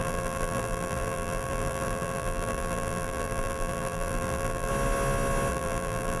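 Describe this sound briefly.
42 kHz ultrasonic cleaner running with a glass container of water in its tank: a steady electrical hum with several constant higher tones.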